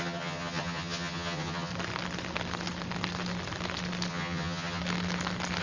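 Heavy rain falling steadily: a dense, even hiss made of countless small drop hits.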